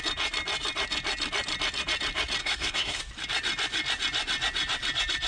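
Hand saw cutting through a wooden stick, sawing it to length for a tent stake, in quick, even back-and-forth strokes with a short break about three seconds in.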